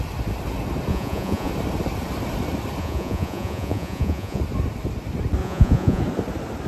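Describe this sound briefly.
Wind buffeting the microphone over a steady wash of ocean surf.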